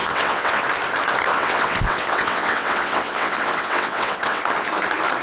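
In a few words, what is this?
applause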